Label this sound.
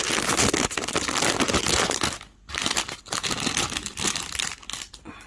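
plastic bag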